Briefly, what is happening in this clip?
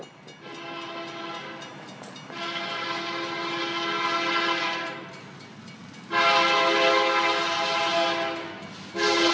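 Union Pacific SD9043MAC lead locomotive sounding its multi-chime air horn for a grade crossing in a long series of blasts.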